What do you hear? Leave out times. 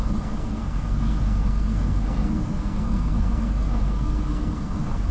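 Steady low rumble and running noise of an East Coast InterCity 225 express travelling at speed, heard from inside a passenger coach.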